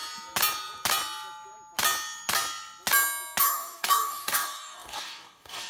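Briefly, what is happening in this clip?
A rapid string of shots at a cowboy action shooting stage, each answered by the clang of a steel plate target being hit.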